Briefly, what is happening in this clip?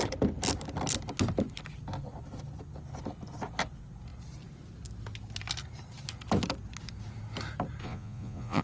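Ratcheting screwdriver clicking in quick irregular runs as it backs out a crusty Torx screw on a license plate light fixture.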